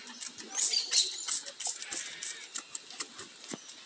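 Hand trigger spray bottle squirting liquid fertilizer: a quick series of short hissing sprays, about three a second.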